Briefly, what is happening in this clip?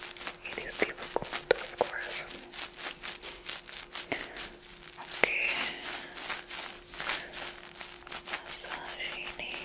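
Fingertips rubbing, brushing and scratching right against a microphone in quick, continuous strokes.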